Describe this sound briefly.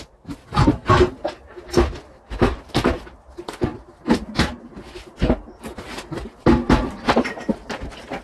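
Pigs rooting and chewing at debris: irregular knocks and crunches.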